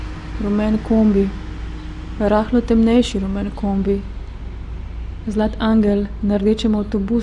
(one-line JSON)
{"title": "writing reading window, Karl Liebknecht Straße, Berlin, Germany - part 17", "date": "2013-05-26 09:12:00", "latitude": "52.52", "longitude": "13.41", "altitude": "47", "timezone": "Europe/Berlin"}